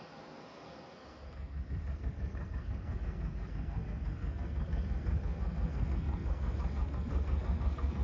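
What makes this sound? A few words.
boat engine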